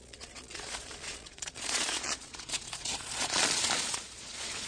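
Dry banana leaves and leaf litter crackling and rustling as they are pushed aside, heavier from about one and a half seconds in.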